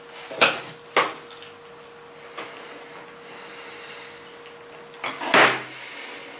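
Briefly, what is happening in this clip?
A run of sharp wooden knocks and thuds.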